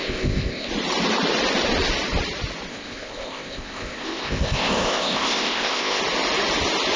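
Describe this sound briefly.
Small sea waves washing against the shore.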